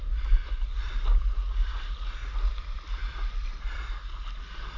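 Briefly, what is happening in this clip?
Wind buffeting the microphone with a heavy low rumble, over the hiss and irregular slap of water running along a windsurf board sailing through light chop.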